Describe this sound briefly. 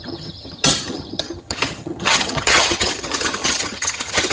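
Small clear plastic hardware bag crinkling as it is handled, with irregular light clicks of small metal fittings knocking together.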